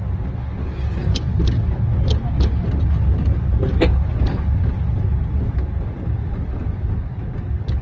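Steady low rumble of a Daihatsu manual car's engine and tyres heard from inside the cabin while the car creeps slowly along in low gear, with a few light clicks between about a half and three and a half seconds in.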